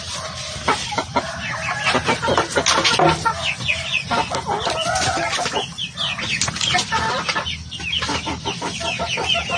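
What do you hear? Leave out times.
A flock of chickens clucking, with short calls scattered throughout.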